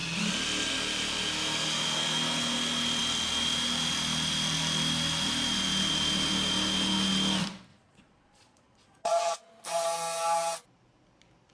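Cordless drill spinning a diamond bit through wet porcelain tile: a steady grinding whine with a high whistle that runs for about eight seconds and then stops abruptly, the bit lubricated with soapy water to keep the tile from cracking. About a second and a half later come two short bursts, each well under a second.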